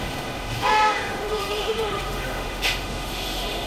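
A vehicle horn toots once, briefly, about a second in, over a steady low rumble of street traffic.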